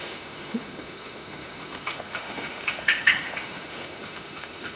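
Footsteps rustling and crackling in dry leaf litter on a forest floor: scattered short crunches, with a louder cluster about three seconds in.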